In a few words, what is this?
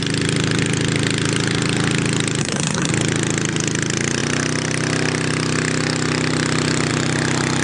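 aircraft engine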